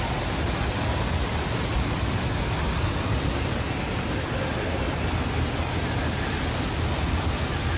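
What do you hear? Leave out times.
Waterfall pouring onto rockwork.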